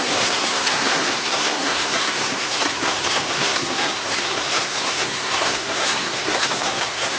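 Heavy water splashing and sloshing as people thrash about in water filling a car's cabin, spraying out through the open window. A steady low hum runs underneath.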